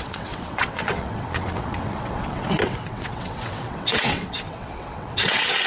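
Clicks and knocks of a socket being set on a bolt, then a DeWalt XR cordless impact wrench hammering in two bursts, about a second and a half in all near the end, as it breaks loose the lower shock absorber bolt.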